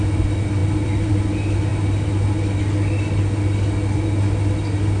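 Steady low hum with a fainter higher tone above it, unchanging throughout.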